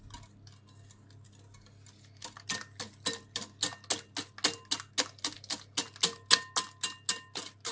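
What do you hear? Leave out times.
Wire hand whisk beating eggs and flour in a glass bowl.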